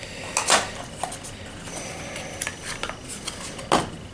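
Small cardboard box of an e-liquid bottle being handled and opened: light rustling and small ticks, with two sharp clicks, one under a second in and one near the end.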